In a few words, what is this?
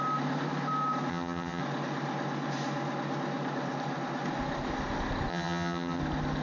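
dump truck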